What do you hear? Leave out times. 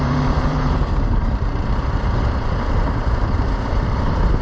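BMW G310 GS single-cylinder engine running steadily while the motorcycle rides along a dirt track, under heavy steady wind noise on the microphone.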